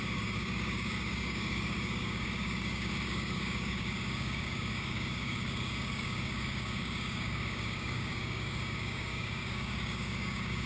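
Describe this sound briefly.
Single-engine bush plane's piston engine and propeller running at a steady, unchanging drone, heard from inside the cockpit.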